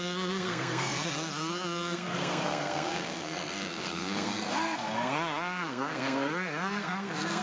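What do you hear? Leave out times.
Several 125cc two-stroke motocross bikes racing round the track, their engines revving up and down again and again as they pass and overlap.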